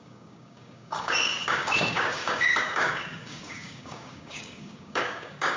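Table tennis rally: a quick run of sharp clicks and pings as the plastic ball strikes the bats and the table, starting a little under one and a half seconds in and lasting about two seconds. Two louder single knocks of the ball follow near the end.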